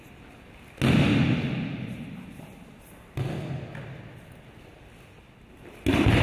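Aikido breakfalls: the uke's body landing hard on tatami mats after throws, three heavy thuds about half a second in, in the middle and near the end, the middle one softer. Each thud echoes briefly around the hall.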